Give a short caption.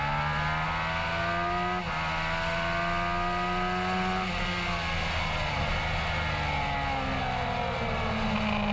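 Engine of a race vehicle heard onboard at speed on a racetrack.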